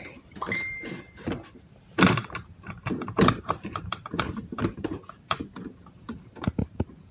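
Irregular light clicks and taps from a hand handling a small model building, with a brief thin high tone about a second in.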